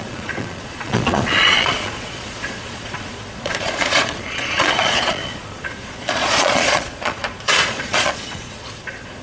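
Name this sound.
clock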